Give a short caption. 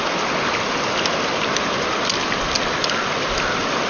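Shallow mountain stream rushing steadily over rocks in a riffle, with a few faint ticks.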